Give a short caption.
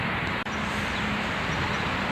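Steady outdoor background noise: an even rushing hiss with no distinct events.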